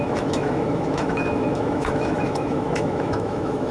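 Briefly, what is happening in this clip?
Metal tongs clicking and tapping against a grill rack and dishes several times.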